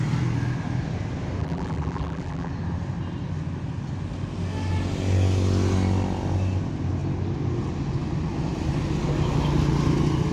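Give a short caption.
Street traffic.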